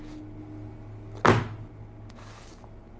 Sound effects > Objects / House appliances
Softcover book hitting table
I drop a softcover book onto a wood table repeatedly
book, drop, hit, smack, softcover, table, wood